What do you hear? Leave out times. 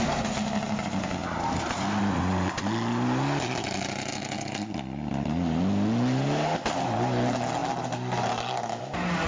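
Race cars climbing a mountain road one after another at full throttle. Each engine revs up and drops back at every gear change, rising and falling over and over, with a few abrupt changes where one car gives way to the next.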